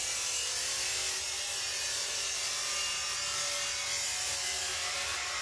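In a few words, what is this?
machinery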